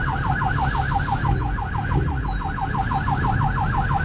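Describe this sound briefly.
Ambulance siren sounding continuously in a fast, steady warble, over a low rumble of traffic.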